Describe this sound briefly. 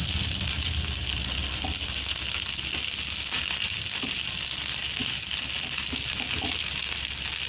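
Masala-coated Indian mackerel frying in coconut oil on a flat pan.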